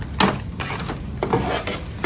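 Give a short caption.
Handling noises from plastic medical tubing and packaging being taken out of a plastic supply bin: a string of light knocks, clicks and rustles.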